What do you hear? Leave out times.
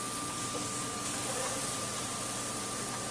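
Venison loin searing in hot olive oil in a skillet: a steady sizzle.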